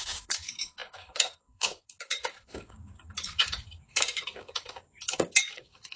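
A brief hiss of aerosol spray on the exhaust flange nuts. Then a steel spanner clicks and clinks irregularly against the 15mm flange nuts and studs as they are worked loose.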